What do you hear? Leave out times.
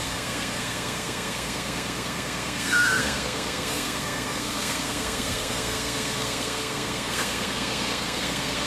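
DAF XF truck engine running steadily while the tipper semi-trailer's body is raised hydraulically.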